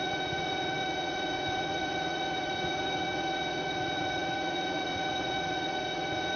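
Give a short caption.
Cessna 172's engine and propeller droning steadily, heard inside the cockpit, with a few constant high whining tones over a noisy hum that never changes.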